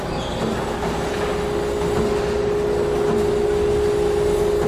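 Interior ambience of a spring manufacturing plant: machinery running with a steady hum over a constant noisy clatter, with an occasional small knock.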